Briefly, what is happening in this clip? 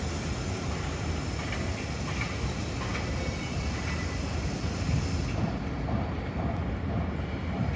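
Container freight train rolling across a steel truss railway bridge: a steady rumble of wagons.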